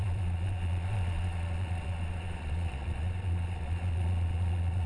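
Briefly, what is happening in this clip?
A Honda CBR500R's 471 cc parallel-twin with a Two Brothers aftermarket exhaust, running steadily under way at road speed and heard from a camera on the bike.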